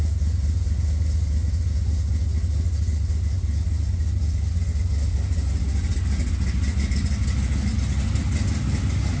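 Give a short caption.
Fuel-injected V8 firing up on a push-button starter.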